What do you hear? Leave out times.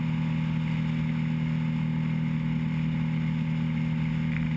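Motorcycle engine heard from on board at a steady cruise, its note holding even, over road and wind noise.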